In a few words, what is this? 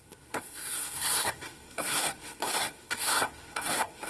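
hand saw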